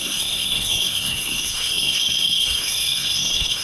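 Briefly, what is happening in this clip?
Night insects, crickets, chirping steadily in several even pulsing rhythms at once.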